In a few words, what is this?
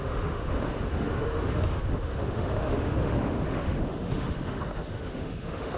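wind and tyres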